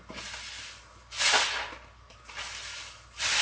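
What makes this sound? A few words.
sponge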